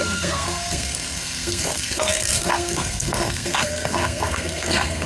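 Hot oil sizzling and bubbling over ground chili and sesame in a ceramic bowl as chili red oil is made. From about one and a half seconds in, a metal spoon stirs the mixture, clinking and scraping against the bowl.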